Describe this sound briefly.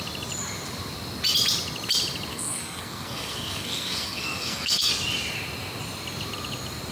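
Forest ambience.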